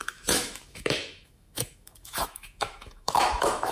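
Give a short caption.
Hands handling small plastic slime containers.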